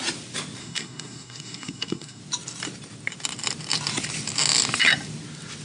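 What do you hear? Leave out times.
Frame moulding corner samples clicking and scraping against one another as a hand sorts through a rack of them.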